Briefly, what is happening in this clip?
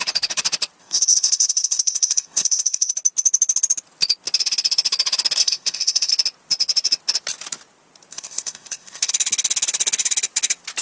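Portable band saw cutting a steel bar clamped in a vise, in several short runs with sudden breaks.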